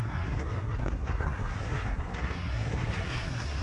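Strong wind buffeting the microphone over the steady rush of water along a sailboat's hull as it sails heeled in rough water.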